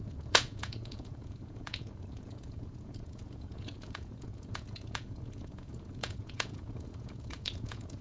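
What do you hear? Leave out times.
Fire in a fireplace crackling, with irregular sharp pops over a low steady rumble.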